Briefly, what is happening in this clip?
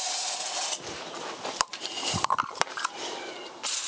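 Two short hissing sprays from an aerosol can of Easy Start starting fluid.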